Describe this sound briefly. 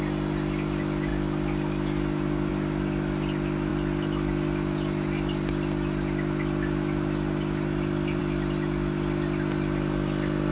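Aquarium filter motor running with a steady electrical hum, with faint scattered crackle on top.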